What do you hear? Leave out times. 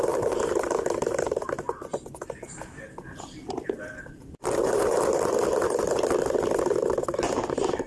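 Plastic salad spinner running, its unbalanced basket whirring and rattling inside the bowl, heard in several short takes cut together.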